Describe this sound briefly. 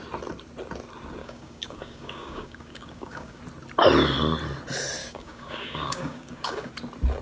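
Crunching and chewing of Takis, rolled corn tortilla chips, close to the microphone: many small crisp crackles throughout.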